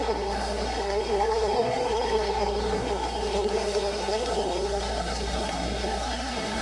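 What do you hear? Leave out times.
BART train running at speed, heard from inside the passenger car.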